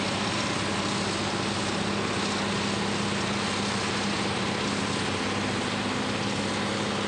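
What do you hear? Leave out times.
Caterpillar 637D twin-engine scraper's diesel engines working under load while the scraper loads dirt in the cut.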